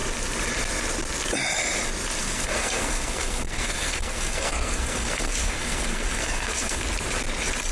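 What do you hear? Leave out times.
Steady wind rumble buffeting the microphone as a tandem bicycle is ridden along a paved street, with tyre and road noise underneath.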